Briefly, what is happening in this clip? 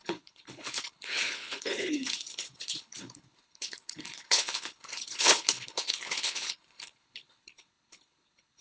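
Foil trading-card pack wrappers being torn open and crinkled, in several bursts of crackling with short pauses between, mixed with the light snap and shuffle of cards being handled.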